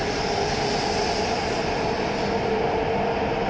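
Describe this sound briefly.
E7 series Shinkansen train pulling out and gathering speed, a whine rising in pitch from its electric traction motors over the running rumble of the wheels. The sound grows steadily louder as the train speeds up.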